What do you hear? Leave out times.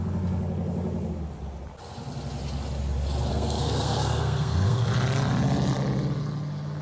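Cars pulling away past one after another, each engine revving up hard and its pitch climbing through the gears. About half a dozen loud passes follow each other with short dips in between.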